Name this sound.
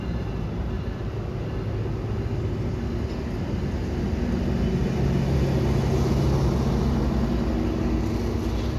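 passenger train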